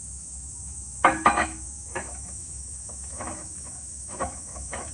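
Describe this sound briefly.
Handling noises from unpacking a table from its cardboard box.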